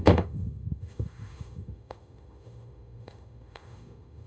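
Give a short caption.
Footsteps on grass and phone handling noise as someone walks across a lawn.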